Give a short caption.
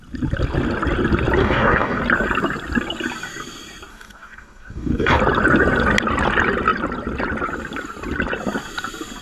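A scuba diver breathing through a regulator underwater.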